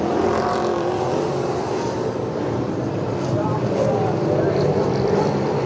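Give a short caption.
V8 dirt-track race sedans running laps together, several engines rising and falling in pitch as the cars accelerate and lift around the oval.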